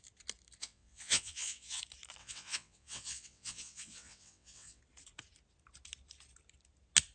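Clear plastic blister packaging being worked apart by hand: irregular crinkling and crackling with a few sharp clicks, the sharpest near the end.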